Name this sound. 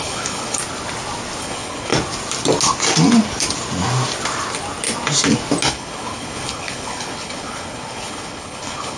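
parts handling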